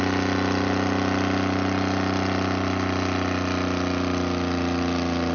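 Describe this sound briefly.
Oliver Super 99 tractor engine running steadily under heavy load while pulling a weight-transfer sled.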